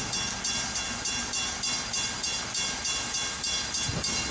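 Railroad grade-crossing bell ringing steadily, about three strikes a second, with light rain in the background.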